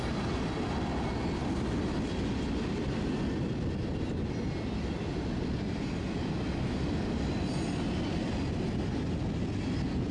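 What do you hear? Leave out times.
Freight train cars (covered hoppers, tank cars and boxcars) rolling steadily past: a continuous rumble and clatter of steel wheels on the rails.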